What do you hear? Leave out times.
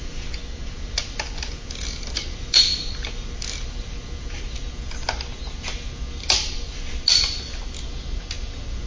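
Ratchet wrench on a long extension clicking as it loosens a jet ski engine's cylinder head bolts. The clicks come in irregular runs.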